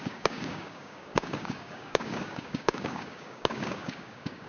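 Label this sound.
fireworks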